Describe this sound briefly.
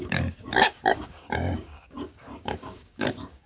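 A string of animal calls, with pig grunting among them.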